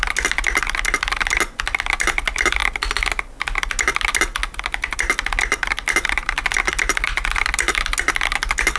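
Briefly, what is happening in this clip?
Fast typing on a Space65 CyberVoyager mechanical keyboard with lubed Zealio v2 tactile switches, a carbon fibre plate and SA-profile keycaps.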